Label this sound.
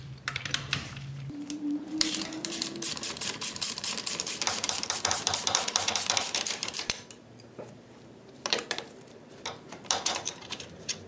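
ratchet wrench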